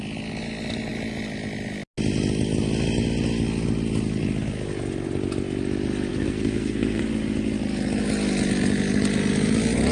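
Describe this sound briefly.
Backpack brush cutter's small engine running steadily at low speed.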